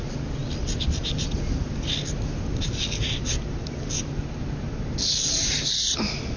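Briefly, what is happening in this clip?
Stick of chalk scratching on pavement in a run of short strokes as letters are written.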